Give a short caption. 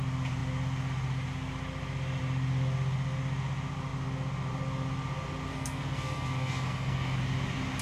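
Petrol lawn mower engine running steadily, its hum swelling and fading a little in loudness.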